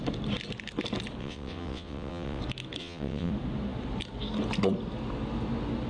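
Thin clear plastic pudding cup crinkling and crackling as it is squeezed in the hands, a run of small irregular clicks, with soft squishing as the pudding is pushed out.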